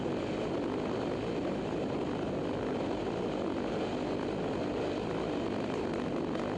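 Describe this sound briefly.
2006 Yamaha YZ450F's single-cylinder four-stroke engine running under load as the dirt bike is ridden along a sandy trail.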